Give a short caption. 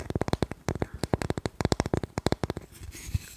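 Long fingernails rapidly tapping and scratching the textured, painted surface of a flat rectangular object held close to the microphone: a dense, fast crackle of nail clicks and scrapes.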